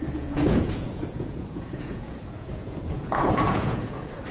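Bowling ball landing on the lane with a thud just after release and rolling down the wood, then about three seconds in a crash of pins as it reaches the rack.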